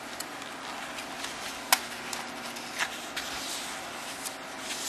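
Paper pages of a book being handled and turned by hand: a sharp paper tick about two seconds in, a smaller one about a second later, then soft page rustles near the end, over a faint steady room hum.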